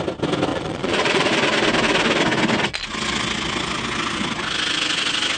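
A handsaw finishing a cut through a wooden board, then a hand sanding block (sandpaper mounted on plywood) rubbed quickly along the sawn edge, a steady rasping hiss with a short break about two and a half seconds in.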